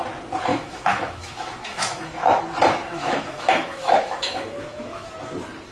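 Metal food bowls clinking and scraping under a spoon and a dog's muzzle as both eat, in short irregular clinks about two a second.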